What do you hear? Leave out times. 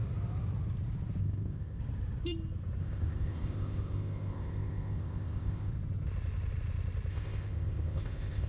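Motorcycle engine running steadily at low speed on an off-road trail.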